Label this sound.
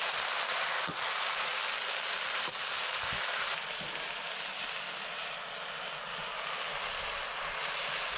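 frying food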